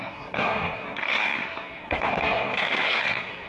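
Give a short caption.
Aerial fireworks going off in quick succession.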